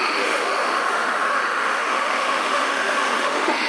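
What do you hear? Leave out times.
Radio-controlled model wheel loader's electric motors and hydraulic pump whining as it drives and works its bucket, with high tones that waver as it changes speed over a steady whirring noise.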